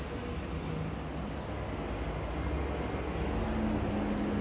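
Steady low rumble of road traffic that grows a little louder toward the end, with a couple of faint light clicks about half a second in.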